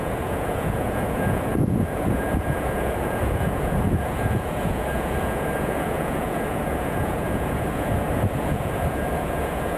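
Diesel locomotive engine running, a steady low rumble with a faint steady high whine over it.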